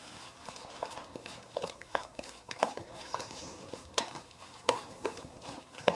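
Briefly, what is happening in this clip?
Wooden spoon stirring diced fried potatoes and a freshly added egg in a bowl, making irregular soft clicks and knocks against the bowl with the mix shifting between them.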